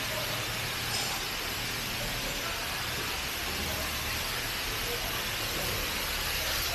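Steady low hum and rumble of indoor building ambience, with faint, indistinct voices in the background.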